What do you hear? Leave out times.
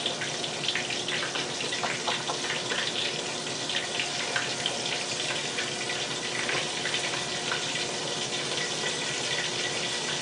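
Cornstarch-coated chicken wings deep-frying in hot oil.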